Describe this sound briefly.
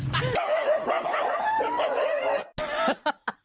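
A dog yelping and whining as it runs off in fright.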